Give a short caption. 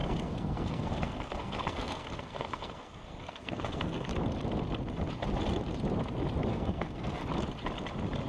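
Mountain bike ridden fast downhill over dry dirt and rock: tyres crunching and the bike rattling, under steady wind rush on the camera's microphone.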